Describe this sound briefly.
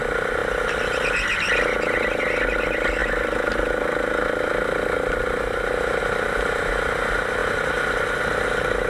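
Kart engine running steadily at high revs, heard from on board the kart.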